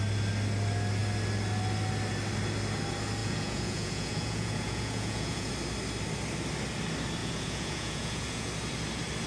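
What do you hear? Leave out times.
McDonnell Douglas MD-10 freighter's turbofan engines running, a loud, steady jet roar with a low hum.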